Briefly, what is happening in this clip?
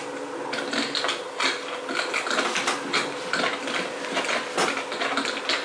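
Irregular light clicks and taps of a plastic plunger mixer worked up and down in a pitcher of pudding mix and milk.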